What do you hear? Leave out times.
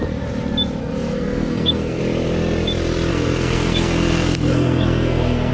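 Yamaha Aerox 155 scooter's single-cylinder engine under way.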